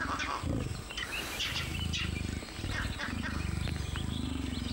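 Low, pulsing growls from a large wild animal, with short bird chirps scattered over them and a quick run of chirps starting near the end.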